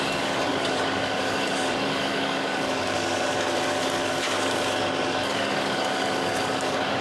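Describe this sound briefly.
TYM T654 tractor's diesel engine running steadily while its loader grapple works through brush.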